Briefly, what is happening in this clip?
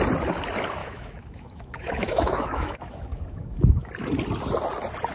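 Stand-up paddle board paddle strokes.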